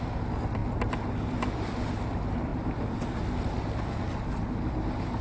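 Steady wind noise on the microphone and water rushing along the hull of a sailing yacht under way, with a few faint ticks in the first couple of seconds.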